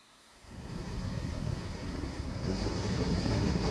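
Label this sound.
rc airplane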